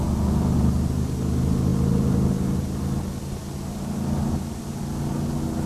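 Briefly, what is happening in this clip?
Steady low drone of a motorhome's engine and road noise heard inside the cab while cruising on a highway.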